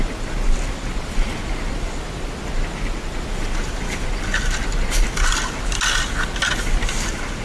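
Footsteps crunching and crackling through dry bamboo leaf litter, a cluster of steps in the second half, over a steady low rumble on the microphone.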